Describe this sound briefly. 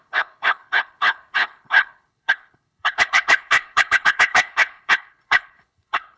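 Four-reed Lethal Injection diaphragm turkey call with smoke-gray latex, blown by mouth in hen-turkey yelps.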